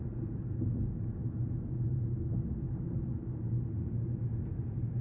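Steady low rumble of road noise inside a moving car's cabin, driving on the bridge roadway.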